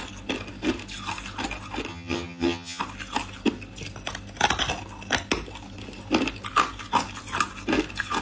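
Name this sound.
ice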